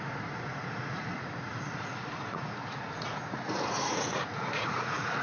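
Handheld butane torch: a single click, a scuffing rustle about three and a half seconds in, then the torch flame hissing steadily from about four and a half seconds in.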